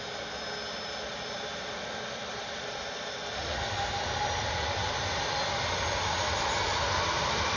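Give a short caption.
Lancair's 750 hp turboprop engine starting up.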